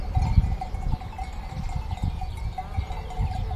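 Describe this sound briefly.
Many sheep bells clinking steadily from a grazing flock.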